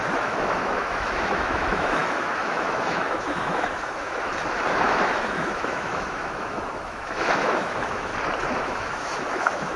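Strong wind rushing over the microphone with small waves lapping, rising in gusts a few times.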